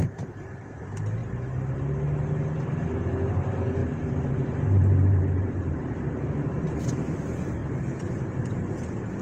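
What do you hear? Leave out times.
Car heard from inside the cabin.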